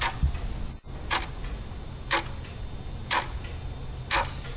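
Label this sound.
clock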